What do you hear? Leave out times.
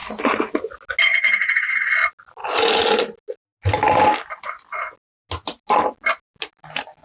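Small parts being handled during keyboard assembly.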